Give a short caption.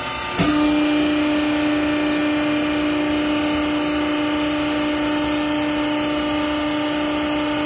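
Vertical hydraulic used-clothes baler's motor and hydraulic pump running steadily.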